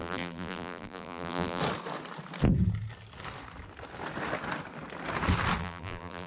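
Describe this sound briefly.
Crumpled kraft packing paper, cardboard box flaps and plastic wrap rustling and crinkling in irregular handfuls as a box is unpacked by hand, with a few dull thumps.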